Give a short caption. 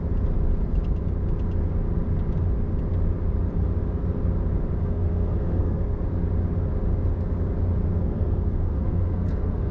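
Duramax 3.0-litre inline-six turbodiesel truck driving up a long mountain grade, a steady low drone of engine and road noise with no change in pitch, the engine giving all the power it has.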